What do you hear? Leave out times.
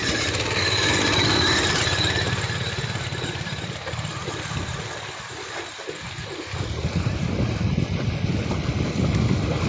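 A motorcycle engine running at low speed as a motorcycle-sidecar tricycle wades through floodwater on a submerged road.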